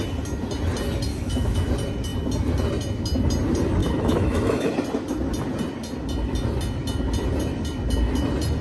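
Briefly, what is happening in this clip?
Double-stack container freight train rolling past at close range: a loud, steady rumble and rattle of steel wheels on the rails, with many sharp clicks.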